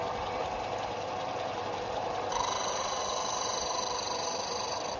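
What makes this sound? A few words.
disc sander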